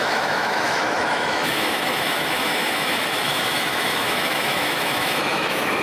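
Hose-fed hand torch burning with a steady hiss as its flame heats the pitman arm, so that the arm expands and slides off the steering gearbox splines.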